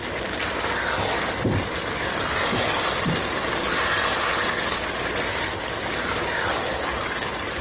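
Pieces of lamb liver frying in tomato-onion masala in a pot over high heat, sizzling steadily as they are stirred with a silicone spatula. A few low knocks of the spatula against the pot come about one to three seconds in.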